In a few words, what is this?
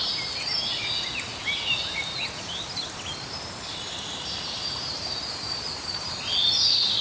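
songbird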